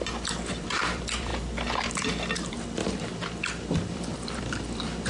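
A person chewing food close to the microphone: irregular wet mouth clicks and smacks, with a sharper click near the end.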